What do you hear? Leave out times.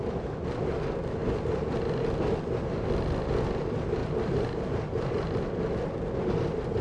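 Nambu Jūkan Railway Kiha 10 rail bus under way: its diesel engine runs steadily with the running noise of the wheels on the track.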